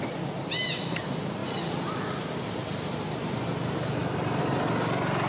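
A motor vehicle engine approaches, growing steadily louder over the last second or two. About half a second in, a short, high, chirping call sounds over the outdoor background.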